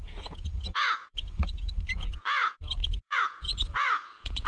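Crows cawing: five loud caws about a second apart, with small clicks between them over a low rumble that cuts in and out.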